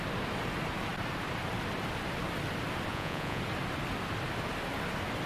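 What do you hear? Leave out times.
Steady rush of water pouring over a low-head dam spillway.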